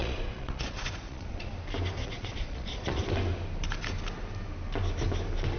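Paintbrush strokes scratching and rubbing on a painting on an easel, as black paint is worked densely into the rocks, in short irregular strokes with the loudest just after the start. A steady low hum lies underneath.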